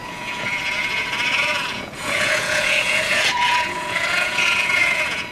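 A 12V DC motor drives 3D-printed plastic bevel gears in a robot arm joint, running with a gritty whirr as the joint swings back and forth. It comes in three runs of about two seconds each, with short breaks where the direction changes.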